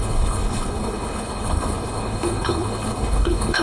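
Honeybees buzzing in a busy apiary, a steady low hum. In the last second or so come a few sharp clicks as a glass quart mason jar full of honey is handled.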